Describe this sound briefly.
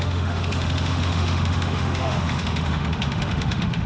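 T-34/85 tank's V-2 V12 diesel engine running as the tank drives, a steady low note with a rapid, even clatter over it.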